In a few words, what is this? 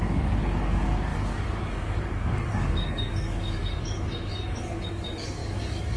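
birds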